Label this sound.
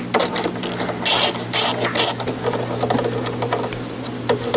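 scope mount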